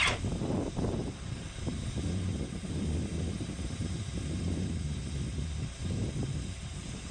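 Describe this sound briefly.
A Cat 314E excavator's diesel engine runs under load while its ripper tooth works through hard volcanic bedrock.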